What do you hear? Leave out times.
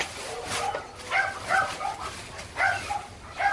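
Newborn kittens mewing over and over in short, high calls. Plastic garbage bags rustle as they are pulled open.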